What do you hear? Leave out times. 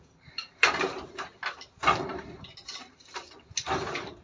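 Wooden treadle handloom clacking as cloth is woven.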